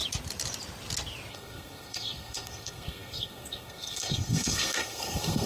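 Scattered sharp clicks and a few faint, short falling bird chirps; about four seconds in, louder footsteps and handling noise begin.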